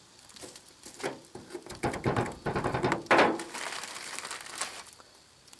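Close handling noise as wet sodium-silicate core sand is packed by hand into a small foil-lined core box, with rustling and crinkling of a plastic bag. It is loudest about two to three seconds in.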